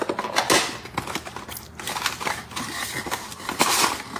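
Cardboard trading-card box being opened by hand: irregular rustling, scraping and crinkling of the box and its flaps, with one sharp click under a second in.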